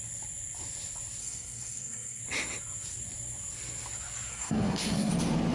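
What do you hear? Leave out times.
Steady high-pitched insect drone over grass, broken by two brief knocks.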